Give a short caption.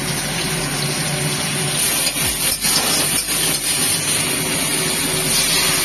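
Tomatoes and whole spices sizzling steadily in hot oil in an aluminium kadai, the tempering (tadka) for dal.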